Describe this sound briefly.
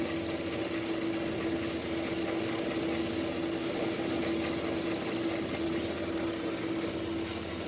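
Homemade metal lathe running: the electric motor and spindle give a steady hum with a strong single tone.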